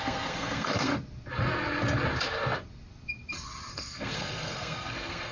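Marantz LaserDisc player's tray motor drawing a 12-inch disc in, whirring with a few sharp clicks as the mechanism clamps the disc. About four seconds in, the disc starts spinning up: a steady hum with a faint whine that slowly rises.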